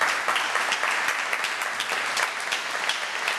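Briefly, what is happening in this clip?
Audience applauding: many hands clapping, starting a moment in and holding steady.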